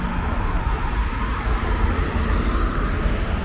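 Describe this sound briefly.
Steady road-traffic noise of a city street.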